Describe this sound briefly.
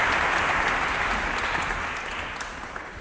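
Concert audience applauding an orchestra.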